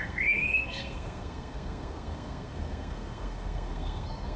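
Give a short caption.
A male common blackbird singing.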